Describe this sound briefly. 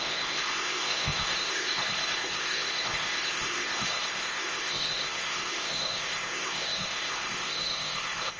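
Ryobi cordless drill spinning a ball-type glaze-breaker hone inside the main bore of a tandem brake master cylinder, with tap water running into the bore. After a couple of knocks.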